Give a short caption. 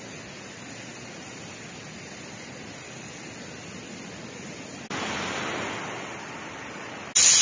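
A steady high hiss of outdoor background noise.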